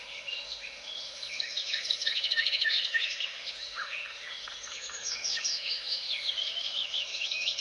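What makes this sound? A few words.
songbird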